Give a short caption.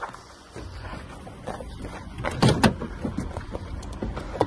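A scatter of knocks and clunks from a person handling the driver's door and sitting down into a car's driver's seat.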